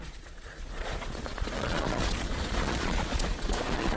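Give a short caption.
Electric mountain bike riding fast down a dirt forest trail: tyre roar and crunch over dirt and leaves, the bike rattling and knocking over roots, with wind rumble on the microphone.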